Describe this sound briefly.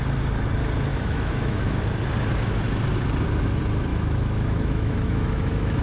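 A vehicle's engine running steadily while driving over a rough motor track, with a constant low rumble and an even rush of road and wind noise.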